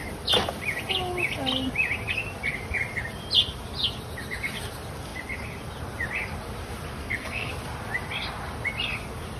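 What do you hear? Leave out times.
Northern mockingbird singing: a rapid, unbroken run of varied short chirps and repeated phrases.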